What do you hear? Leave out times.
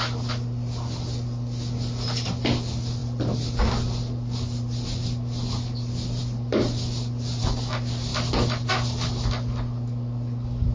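Scattered light knocks and bumps from hand-painting work on a wall.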